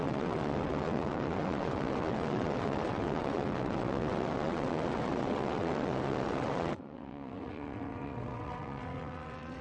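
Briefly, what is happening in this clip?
Factory Five Cobra race car heard from on board at speed: a loud engine roar mixed with wind rushing over the microphone.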